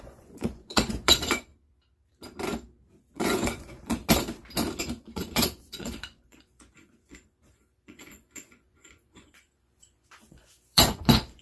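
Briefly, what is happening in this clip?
Pipe wrench clanking and scraping on a brass pipe fitting of a steel water-valve body held in a vise, as the fitting is worked loose, in uneven bursts of metallic clinks.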